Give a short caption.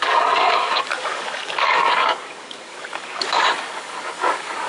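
A person's voice in drawn-out, wavering phrases with short pauses between them.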